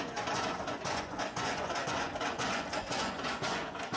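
Quick, even hammer blows, about four a second, as the firefighter strikes repeatedly at a wooden rig.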